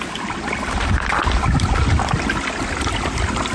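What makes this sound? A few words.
footsteps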